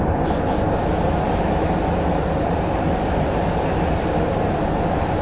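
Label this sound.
spray gun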